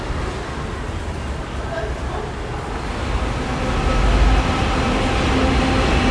Traveling by train
Zoom H4n XY+Rode NT4
29 November, ~14:00